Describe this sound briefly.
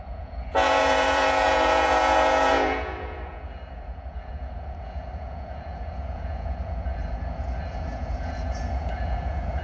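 Air horn of Norfolk Southern diesel locomotive NS 1159 sounding the grade-crossing signal: long, long, short, long. Under it the locomotive's diesel engine rumbles, building as the train approaches.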